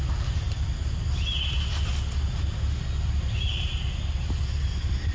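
Forest ambience: a short, high call of about half a second, repeated about every two seconds, over a steady low rumble.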